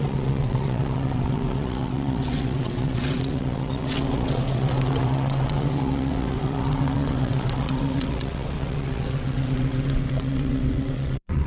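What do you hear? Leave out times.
G-scale model container train rolling along outdoor track: a steady hum with a low drone, with scattered sharp clicks from the wheels on the rails.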